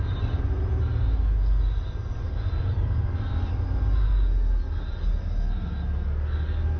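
Semi truck's diesel engine running with a low rumble that swells and eases every second or so, as the tractor-trailer is maneuvered into a trailer drop spot.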